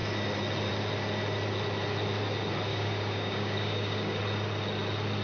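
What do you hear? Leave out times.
Diesel engines of a combine and tractor running steadily during corn harvest.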